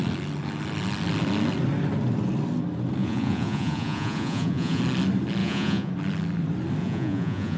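Several front-wheel-drive demolition derby cars' engines running and revving together, their pitch wavering up and down. There are a few louder hissy bursts about halfway through.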